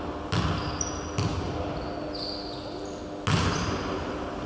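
Basketballs bouncing on a hardwood court in a large, echoing gym: about five irregular thuds, each ringing on briefly in the hall, with a few short, high sneaker squeaks on the floor between them.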